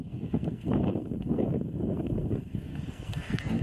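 Wind buffeting the camera's microphone, an uneven low rumble, with rustling and handling noise as the camera moves.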